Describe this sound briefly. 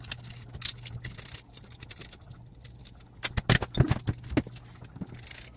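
Small steel screws and metal parts clicking and clinking as they are handled and metal leg brackets are fitted to the engraver's frame.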